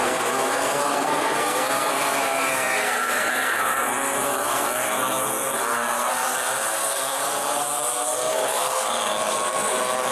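Engines of several small motorcycles and mopeds riding past one after another, their overlapping pitches rising and falling as each goes by.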